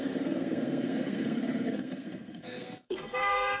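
Motorcycle engine running with a rapid throbbing pulse, easing off slightly before it cuts out abruptly about three seconds in. A held pitched tone, like a horn toot, follows near the end.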